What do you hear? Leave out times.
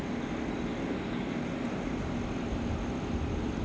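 Steady hum of a running vehicle engine.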